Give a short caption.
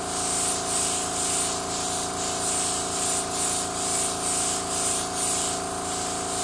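Airbrush compressor starting abruptly and running with a steady hum, while the airbrush sprays colour with a hiss that pulses rhythmically as the trigger is worked.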